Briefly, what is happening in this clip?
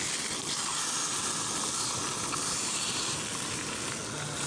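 Surf perch fillets sizzling in hot coconut oil in a cast-iron skillet.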